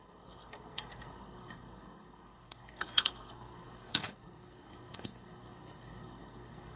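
Workbench handling noise: a handful of sharp clicks and taps, the loudest about two and a half, three and a half and four and a half seconds in, as a wire and metal hand tools are worked against a sheet-metal TV chassis. A faint steady hum runs underneath.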